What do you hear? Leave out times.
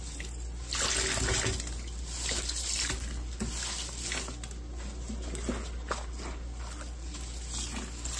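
Wet sponges squeezed and pressed in water in a stainless steel sink.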